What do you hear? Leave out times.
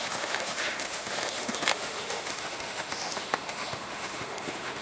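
A ridden Quarter Horse's hooves on arena sand at a walk.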